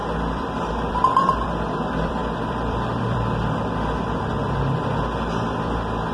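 Steady hum of room background noise, with a short double click and a brief beep about a second in.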